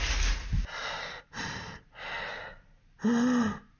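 Tissue paper rustling as a wrapped present is pulled open, then a few short breaths and a voiced gasp of surprise about three seconds in.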